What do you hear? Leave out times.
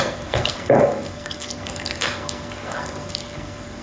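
Raw chicken pieces squelching wetly as they are worked by hand through a marinade in a plastic bowl, with sauce dripping off them. There are about six short squishes, the first the loudest, and quieter stretches in between.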